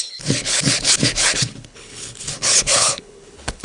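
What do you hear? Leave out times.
Food-prep sounds: a knife sawing and scraping on a wooden cutting board, with plastic bag and plastic wrap rustling, in a run of short clicks and scrapes.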